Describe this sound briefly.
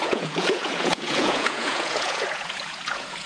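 Hooked wels catfish thrashing and splashing at the surface in shallow water, in irregular bursts.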